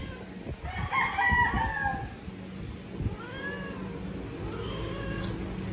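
Cats mating, the female in heat: faint, drawn-out cat yowls. A longer wavering call comes about a second in, followed by shorter arched calls.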